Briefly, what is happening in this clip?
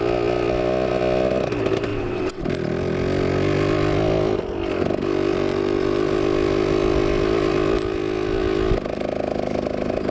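Yamaha DT125's two-stroke single-cylinder engine being ridden. It revs up and drops back in pitch several times as the throttle is opened and closed.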